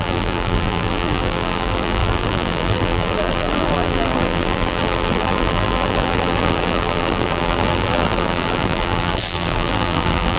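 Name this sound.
truck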